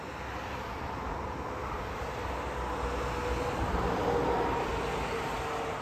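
Train running: a steady rumble and rush with a faint whine, swelling to its loudest about four and a half seconds in and then easing slightly.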